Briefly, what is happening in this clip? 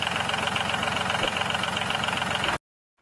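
Tractor engine idling with a steady knocking beat.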